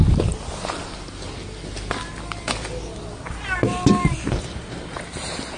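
A domestic cat meowing a few times, short high calls that rise and fall, the clearest a little after the middle. A sharp click about three and a half seconds in is the loudest sound, and a low thump comes at the start.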